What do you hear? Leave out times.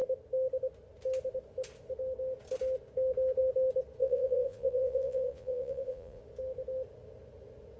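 Morse code (CW) on the HF amateur bands heard through a transceiver: a single steady-pitched tone keyed on and off in dots and dashes, with steady receiver noise underneath.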